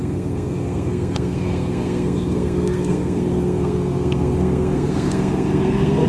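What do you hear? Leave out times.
Light single-engine high-wing propeller plane's engine droning as it flies in low toward the listener, growing steadily louder.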